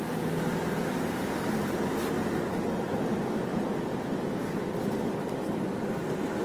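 Steady engine and road noise of a car driving at an even speed, heard from inside the cabin.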